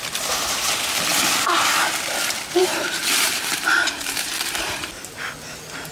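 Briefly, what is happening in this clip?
Leaves and twigs rustling and crackling in several short bursts as a fruit is handled among the branches.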